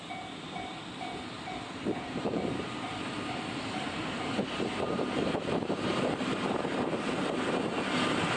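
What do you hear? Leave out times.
Freight train carrying the Shiki 611 heavy-duty transformer car passing over a level crossing. The wheels rumble on the rails, building to loudest mid-way.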